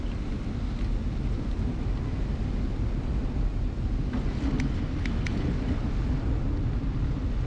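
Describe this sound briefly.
Wind rumbling over the microphone of a handlebar-mounted GoPro Hero 8 as a trekking bike rolls along: a steady low buffeting.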